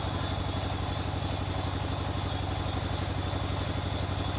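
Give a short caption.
Sawmill band saw running steadily with a constant low hum, its blade sawing through a rain tree log.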